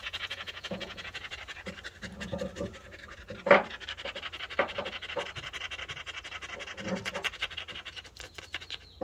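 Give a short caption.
A dog panting hard, worn out after running around in the mountains. Scratchy rubbing noises and scattered clicks come close to the microphone, the loudest a sharp click late on.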